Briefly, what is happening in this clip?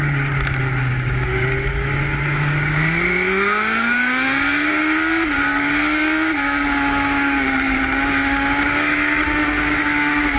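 Sport motorcycle engine heard close to its carbon-fibre slip-on silencer while riding, with steady wind rumble underneath. The engine note rises and falls in long sweeps with the throttle through the bends, with a few short sudden steps in pitch.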